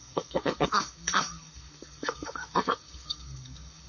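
Domestic ducks quacking: a quick run of short quacks in the first second and a half, then a few more about two and a half seconds in.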